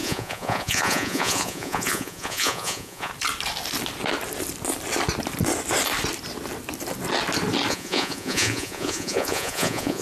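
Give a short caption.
Close-miked eating of a fried chicken sandwich.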